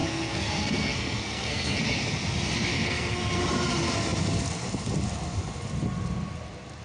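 Newag Impuls 2 (31WEba) electric multiple unit moving past close by: the rumble of wheels on rail mixed with a faint steady motor whine. The sound fades over the last couple of seconds.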